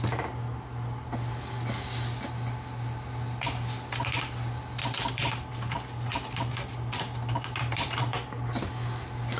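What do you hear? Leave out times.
Computer keyboard keys being typed in three quick runs of clicks as DOS commands are entered, over a steady low hum.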